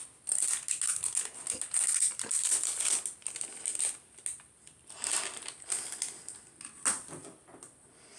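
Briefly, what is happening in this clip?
Close-up crunching and chewing of dry Chex Choco chocolate cereal squares, in irregular crackly bursts with short pauses between.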